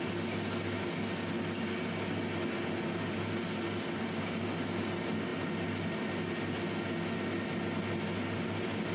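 Chicken wings sizzling steadily in hot oil in a non-stick wok as they are turned with chopsticks, over a constant low hum.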